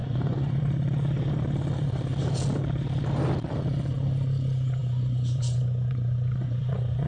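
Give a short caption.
Motorcycle engine running at a steady cruising speed, heard from on board with wind and road noise over the microphone.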